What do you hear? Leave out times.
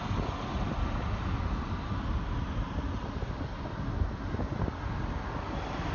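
Road noise inside a moving car: a steady low rumble of engine and tyres.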